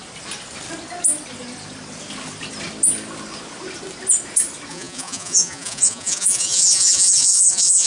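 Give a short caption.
Hummingbirds calling.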